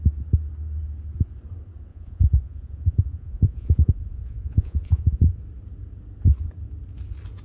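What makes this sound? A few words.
handling noise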